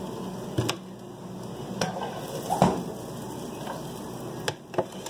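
A metal utensil scraping and clinking against a hot frying pan as fried potato pieces are lifted out onto a plate, with several sharp knocks spread through. Faint steady sizzling of the hot oil runs underneath.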